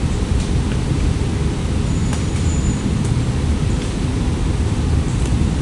Soundscapes > Nature
20250910 14h10 Gergueil forret West Q5
Subject : Ambience recording of the western forest in Gergueil. Date YMD : 2025 September 10 around 14h10 Location : Gergueil 21410 Bourgogne-Franche-Comte Côte-d'Or France Hardware : Dji Mic 3 internal recording. Weather : Processing : Trimmed and normalised in Audacity. Notes : Left the mic under a steep rocky formation going down the "combe".